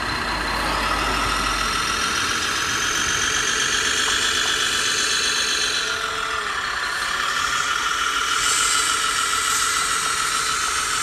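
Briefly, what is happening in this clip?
Simulated diesel engine sound from the speaker of a 1/16-scale RC Volvo A60H articulated hauler's sound module.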